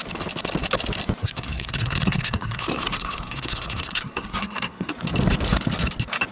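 Socket ratchet clicking rapidly as the steering gearbox mounting bolts are backed out, in runs of fast clicks with a short break about four seconds in as the ratchet moves to the next bolt.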